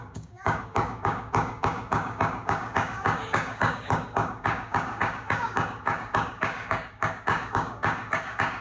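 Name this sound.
cleaver chopping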